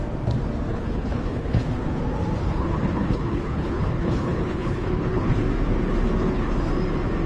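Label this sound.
scooter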